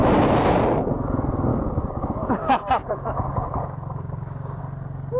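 Enduro motorcycle crash: a loud rush of tumbling noise in the first second that dies away, a few short cries about halfway through, then the downed bike's engine left running at a steady idle.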